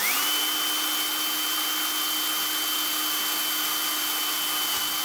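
Cordless drill spinning up quickly, then running at a steady high-pitched whine as a thin bit drills through a model locomotive's plastic gearbox housing.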